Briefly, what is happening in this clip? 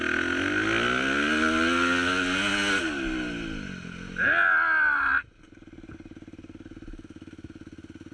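Four-stroke dirt bike engine accelerating.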